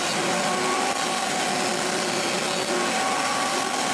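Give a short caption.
About six sharp knocks of wooden strips being handled.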